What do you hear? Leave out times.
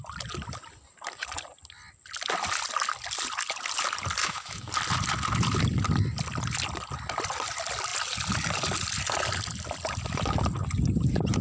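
Shallow muddy water splashing and sloshing around a plastic toy dump truck as it is pushed through it, coming in irregular swells.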